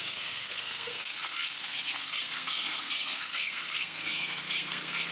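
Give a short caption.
Egg, greens and noodles frying in a hot wok, a steady loud sizzle with a metal spatula scraping and tapping against the wok. The sizzle surges louder several times as food is moved and added.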